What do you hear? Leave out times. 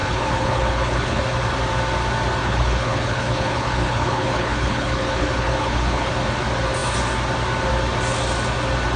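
Steady low hum and hiss of running equipment or ventilation in an electrical room, with a faint whine that comes and goes.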